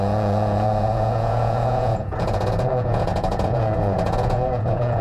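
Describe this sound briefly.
Peugeot 208 Rally4's turbocharged 1.2-litre three-cylinder engine heard from inside the cabin, driven hard with its pitch rising and falling through throttle and gear changes.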